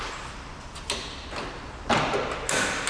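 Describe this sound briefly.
About six sharp knocks and clanks at uneven intervals, each ringing briefly.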